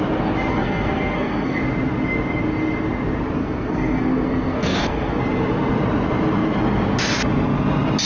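Passenger train running, a steady rumble with a thin wheel squeal and a few short sharp sounds from the running gear, the loudest near the end.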